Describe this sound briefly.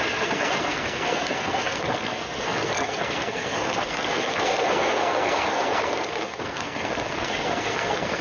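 Passenger train running at speed, heard from inside a carriage: a steady rumble and rattle of wheels on the rails.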